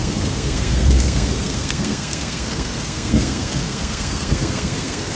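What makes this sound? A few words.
thunderstorm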